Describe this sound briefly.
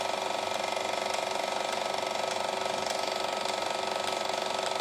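EIKI Slim Line 16mm film projector running: a steady motor hum with the fast, even clatter of the film-advance mechanism.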